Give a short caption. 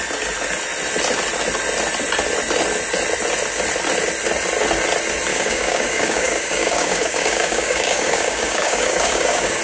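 A dozen or so sharp knocks and clicks as an electric hand mixer and bowl are handled.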